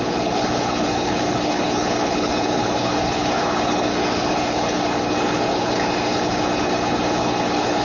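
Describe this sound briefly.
A steady hum of several fixed tones over an even hiss, unchanging throughout.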